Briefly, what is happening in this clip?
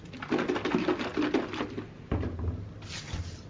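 Hands handling a plastic bottle of metal cleaner and a zip-lock plastic bag on a wooden table: several stretches of plastic rustling and crinkling with scattered clicks and knocks.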